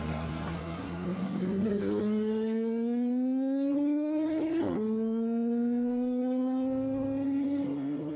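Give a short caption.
Sports car engines accelerating hard, one car after another. Each run climbs in pitch through a gear, drops sharply at the upshift and climbs again.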